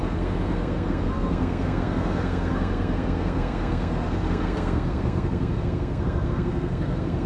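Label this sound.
motorcycle engine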